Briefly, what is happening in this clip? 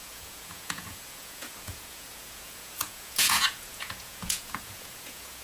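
Plastic casing of an old Acer laptop battery pack snapping and cracking as it is cut and pried apart with side cutters: a series of sharp clicks and snaps.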